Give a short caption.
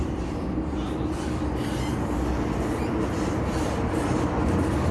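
MTR Tsuen Wan Line M-Train running.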